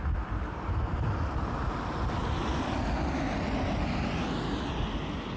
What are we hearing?
Sound effects > Vehicles
Car driving 7
car, hervanta, tampere